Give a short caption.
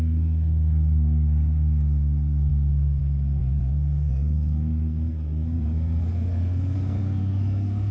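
Truck diesel engine running at a steady low pitch.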